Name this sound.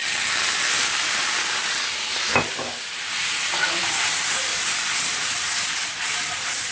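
frying pan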